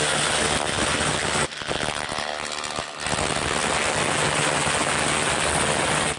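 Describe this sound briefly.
Hand-held pulsed laser cleaner ablating rust from steel: a loud, continuous crackling hiss with a steady high whine and a low hum beneath.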